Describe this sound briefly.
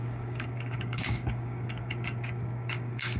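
Plastic clips on a car AC unit's housing snapping loose as a 90-degree pick tool pries them apart: about four sharp snaps, with lighter ticking and plastic handling between them.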